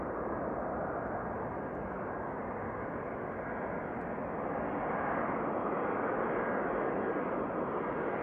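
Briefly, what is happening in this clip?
Boeing 767-300ER on final approach, its twin jet engines running with a steady rushing noise.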